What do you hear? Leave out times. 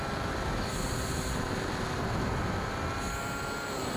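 Electric brushless motor (NTM 35-30A, 1400 kV) spinning a 9x6 pusher propeller on a Bixler 2 RC plane in flight, heard from the onboard camera's microphone. A whine that rises and falls in pitch as the throttle changes, over a steady rush of wind.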